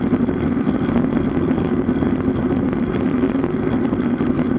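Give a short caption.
Steady rushing noise of a road bicycle in motion: wind on the microphone and tyre hum on the road, with a low steady drone and no breaks.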